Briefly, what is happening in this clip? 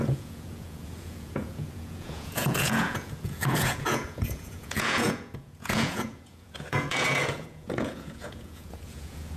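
Kitchen knife slicing bell peppers on a wooden cutting board.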